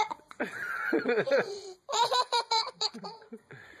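A young girl laughing hard in quick high-pitched bursts, with short breathy pauses between them.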